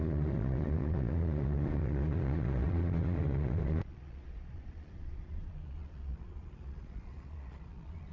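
Cabin noise inside an Alfa Romeo 147 driven at motorway speed, around 160 km/h: a loud, steady drone of engine and road noise. It cuts off abruptly about three and a half seconds in, giving way to much quieter street noise with passing traffic.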